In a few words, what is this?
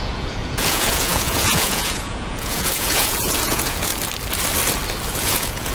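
leaves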